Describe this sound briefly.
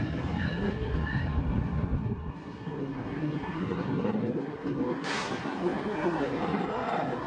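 Canadian Pacific freight train passing close by.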